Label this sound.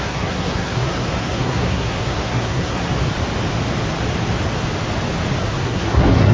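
waterfall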